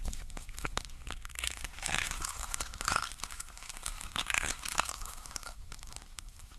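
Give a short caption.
Clear shampoo gel being pumped into a small glass bowl and worked with a cotton swab, heard close up. It gives a dense, continuous stream of small sticky crackles and clicks.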